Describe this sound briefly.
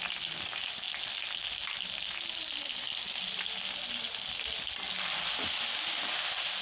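Chili, garlic and shallot paste with lemongrass sizzling in hot oil in a wok as it is sautéed and stirred, with many small crackles and pops.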